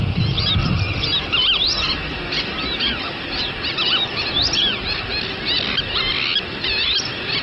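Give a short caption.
A flock of birds calling: many faint overlapping chirps and whistled calls, dense and unbroken.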